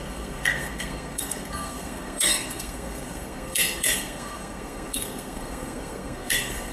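Stainless steel fork and spoon clinking against a ceramic plate while tossing spaghetti in bolognese sauce: about ten irregular sharp clinks, the loudest a little over two seconds in.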